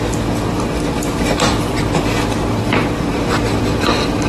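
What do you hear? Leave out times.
Scattered light clicks and taps of plastic being handled: a cinnamon jar's lid coming off and measuring spoons knocking against it, about six separate clicks over a faint steady low hum.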